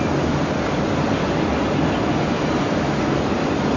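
Steady rumbling hum of distant jet airliner engines as the aircraft taxi across the airport, an even noise with no distinct events.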